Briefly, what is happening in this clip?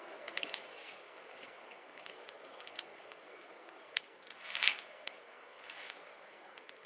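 Small wood fire crackling under a cooking pot: scattered sharp pops and clicks over a faint hiss.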